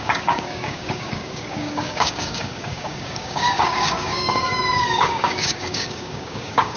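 Scattered clinks and knocks of kitchen utensils and dishes, with a chicken giving one long call about three and a half seconds in.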